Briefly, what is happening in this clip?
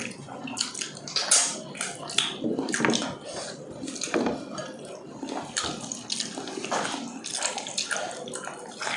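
Close-up eating sounds: wet chewing, lip smacking and sucking as meat is eaten off the bone by hand, a dense run of small clicks and smacks.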